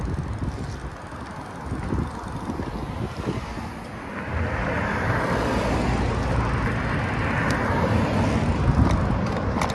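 Street traffic on a city road: vehicle engine and tyre noise, quieter at first and growing louder about halfway through as a vehicle passes close by.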